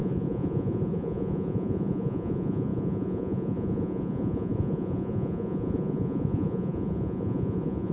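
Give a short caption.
Steady roar of an Airbus A319-100's jet engines and rushing air, heard inside the cabin in flight after take-off. It stays at one level throughout, deep and even.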